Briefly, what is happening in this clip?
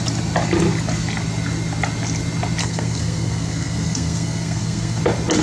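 Young macaque eating a snack from a plastic spoon: soft chewing and small wet mouth clicks.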